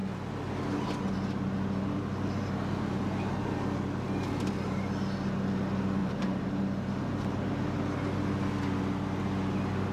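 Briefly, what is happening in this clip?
Husqvarna YTH22V46 lawn tractor's V-twin engine running steadily under the load of its mower deck cutting tall grass and weeds, with a few sharp knocks and ticks over the even drone.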